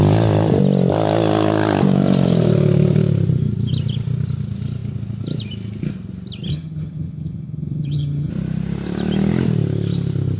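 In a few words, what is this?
dirt bike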